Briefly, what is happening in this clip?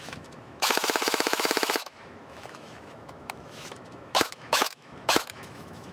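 G&G GR16 electric airsoft rifle firing: strings of quick single shots.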